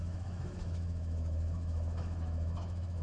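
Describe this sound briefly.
Diesel engine of a tracked demolition excavator running steadily, with a deep, even hum and a few faint knocks.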